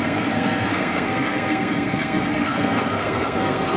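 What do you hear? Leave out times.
Helicopter in flight heard from inside the cabin: loud, steady engine and rotor noise with a constant high whine running through it.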